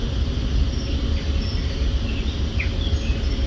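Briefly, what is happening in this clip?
Outdoor ambience of small birds chirping on and off, over a steady low rumble of background noise.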